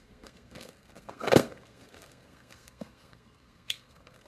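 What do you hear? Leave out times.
Cardboard packaging being cut and torn open by hand: scattered clicks, knocks and scrapes.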